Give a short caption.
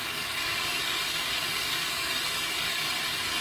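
Tropic Bengal BF1 red hand flare burning with a steady, loud rushing hiss.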